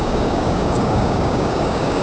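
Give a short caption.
Small surf waves breaking and washing up the sand at the water's edge: a steady rushing wash, with some wind noise on the microphone.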